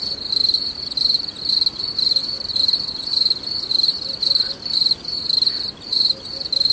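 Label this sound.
cricket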